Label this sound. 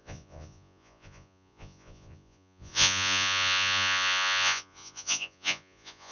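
power drill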